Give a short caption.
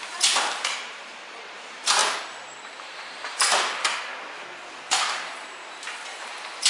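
Mechanical caterpillar (La Chenille of Les Machines de l'île) being worked by its rider.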